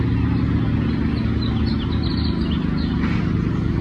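A steady low mechanical drone, like a motor or engine running without change, with a few short high chirps about one and a half to two and a half seconds in.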